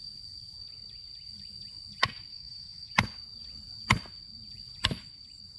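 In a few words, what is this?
chopping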